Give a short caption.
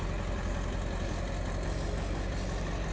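Ford 7.3 Powerstroke turbo-diesel V8 engine in a lifted Bronco running at low speed as the truck crawls over rocks close by, a steady heavy drone that is loudest as the truck passes overhead.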